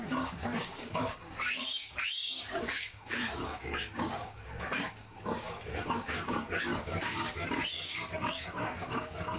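Young piglet squealing loudly and over and over in distress while held down for tail docking and wound spraying.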